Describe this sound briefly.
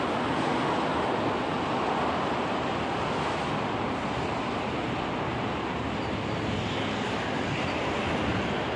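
Steady street traffic noise from a busy road alongside.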